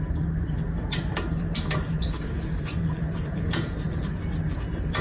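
Light metallic clicks and taps, irregularly spaced, as loosened brake-disc retaining screws are backed out with a screwdriver and lifted out, over a low steady hum.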